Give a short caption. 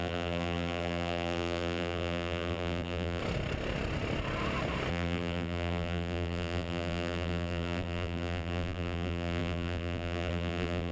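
Rental racing kart's engine running hard on track, heard from the kart itself, its pitch gliding up and down with corners and straights under a steady rushing noise.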